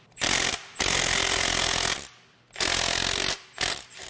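Cordless impact wrench hammering on a cap bolt in the bottom end of a cast-iron big-block Chevrolet 454, in three bursts of about a second or less each and a short fourth near the end.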